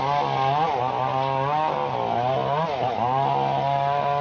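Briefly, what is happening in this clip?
Homemade engine-driven circular sawmill running and ripping a log, its pitch repeatedly sagging and recovering as the blade takes the load of the cut.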